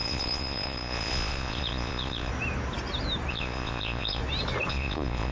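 Small birds chirping intermittently over a steady low ambient hum, with a soft knock or two near the end.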